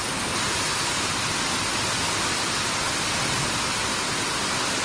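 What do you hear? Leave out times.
Steady rushing roar of a Boeing 787 jet airliner climbing out after takeoff, blended with the hiss of rain.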